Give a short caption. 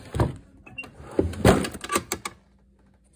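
Quick knocks, clatters and rustling of small household objects being rummaged through.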